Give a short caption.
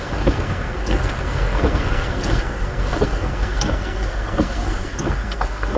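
Car cabin noise while driving.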